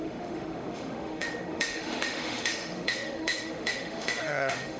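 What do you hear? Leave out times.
Blacksmith's hammer striking hot steel on an anvil.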